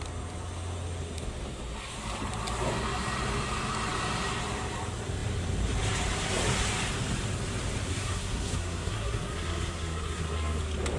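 Car interior road noise while driving: a steady low engine and tyre rumble, with a louder hiss swelling briefly about five and a half to six and a half seconds in.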